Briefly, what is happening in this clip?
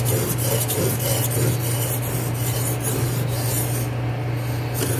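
A D2 steel knife blade, clamped in a DMT aligner guide, scraped back and forth across a bench stone in quick, even strokes, grinding the bevel to raise a burr along the edge.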